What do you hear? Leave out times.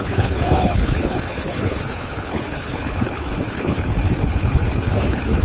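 2003 Duramax LB7 6.6-litre V8 turbodiesel idling steadily at operating temperature, its oil filler open for a crankcase blow-by check.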